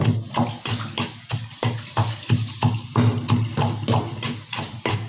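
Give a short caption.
Wooden pestle pounding chili and garlic paste in a wooden mortar.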